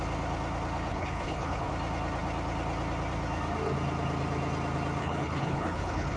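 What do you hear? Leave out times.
US Jetting 4018 sewer jetter's engine and pump running steadily.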